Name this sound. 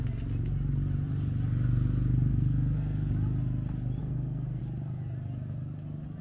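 motorcycle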